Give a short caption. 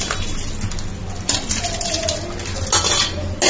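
Lemon-curdled milk being poured from a stainless steel saucepan into a cloth-lined strainer.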